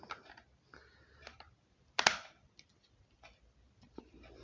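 Small clicks and scrapes of a long crosshead screwdriver turning a tiny screw in the base of a diecast model bus, with one sharper click a little past two seconds in.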